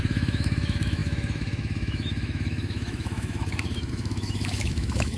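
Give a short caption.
A small engine runs steadily with a rapid, even low pulsing, over light sloshing of water as hands reach into bamboo fish traps in shallow water.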